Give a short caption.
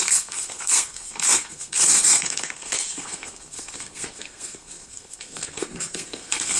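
Brown kraft-paper courier envelope being torn open and crumpled by hand.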